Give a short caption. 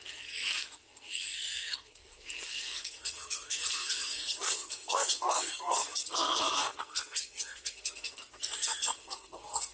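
Cormorants calling at the nest.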